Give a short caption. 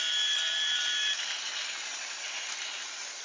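Battery-powered toy trains running on plastic track: a steady whirring and rattling of small motors, gears and wheels.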